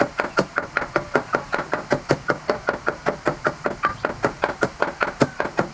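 Wooden pestle pounding garlic and red chili in an earthenware mortar, a steady run of knocks at about five or six strokes a second.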